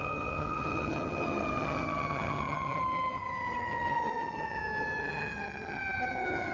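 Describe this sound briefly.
Fire truck siren wailing.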